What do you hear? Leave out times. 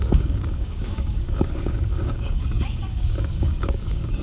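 Walking ambience in a pedestrian walkway: a steady low rumble on the microphone, with scattered footsteps and indistinct voices of passers-by.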